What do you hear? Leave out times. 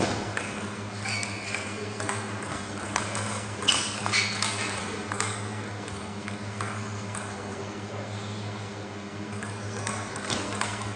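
Table tennis ball clicking on bats and table in rallies, with short breaks between points, over a steady low hum.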